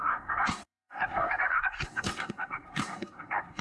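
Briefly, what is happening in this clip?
Geese honking, many calls overlapping.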